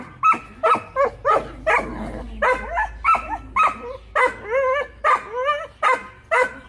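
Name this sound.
dog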